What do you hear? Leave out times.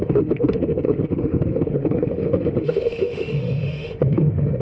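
Scuba diver breathing through a regulator, heard underwater.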